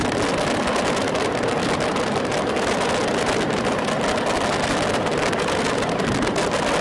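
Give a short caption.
Daytime fireworks barrage: a dense, rapid-fire run of explosions and crackles, so close together that they merge into one continuous loud noise.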